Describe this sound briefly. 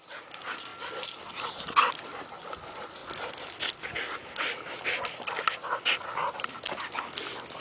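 Two dogs play-fighting, a Rottweiler mix and a long-haired grey dog: an irregular, unbroken run of short dog sounds and scuffles.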